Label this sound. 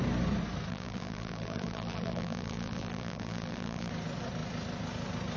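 vehicle engine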